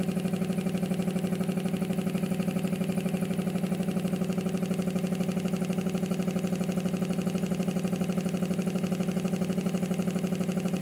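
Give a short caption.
Electric piston air compressor running steadily under load, with a fast, even pulsing beat, after its auto-cut pressure switch has restarted it. It is pumping the tank back up from about 100 psi toward the 140 psi cut-out set on the switch.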